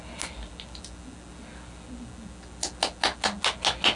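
A single sharp click, then, from near three seconds in, a quick even run of sharp clicks at about five a second, over faint room tone.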